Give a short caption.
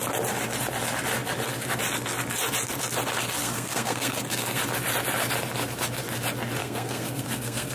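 Omega S3 shaving brush lathering Proraso shaving cream on a stubbled face: a soft, continuous wet crackle and swish of bristles working the foam.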